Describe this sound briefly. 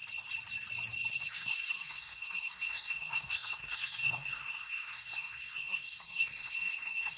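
A steady high-pitched whine with evenly spaced overtones, unbroken throughout, with a few faint clicks and a low rumble beneath.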